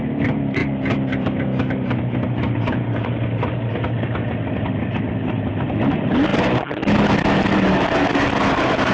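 Jawa 638's two-stroke twin engine idling, then revved about six seconds in and held at higher revs, noticeably louder.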